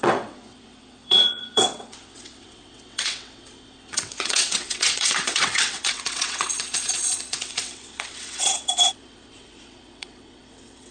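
A stovetop kettle's whistle dies away at the start, then a ceramic mug is set down on the counter with a knock and a couple of ringing clinks. A resealable tea bag crinkles as it is opened and handled, and near the end a stainless steel tea infuser clinks.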